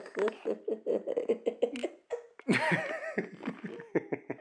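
People laughing: a run of short, rhythmic laughs, then louder, higher-pitched laughter about two and a half seconds in.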